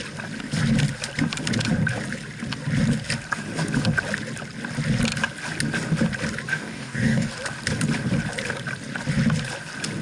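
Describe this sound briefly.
Double scull being rowed: water rushing and splashing along the hull, with wind rumbling on the microphone in repeated low pulses.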